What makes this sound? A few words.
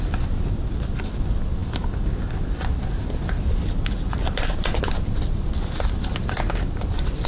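paper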